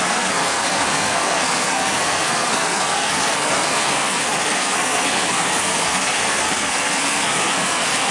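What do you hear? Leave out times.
Claas Lexion 740TT combine harvesting corn: a steady, even rushing noise of the machine and crop.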